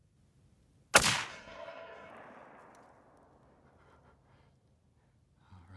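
A single gunshot about a second in, followed by an echo rolling back off the surrounding hillsides and fading over about three seconds.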